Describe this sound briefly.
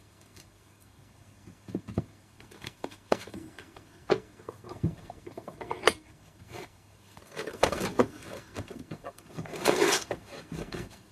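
Irregular knocks and clatter of pallet wood being handled on a workbench, with a sheet of coarse 60-grit sandpaper rustling and crackling.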